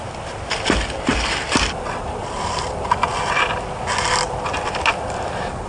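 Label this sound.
cord lashing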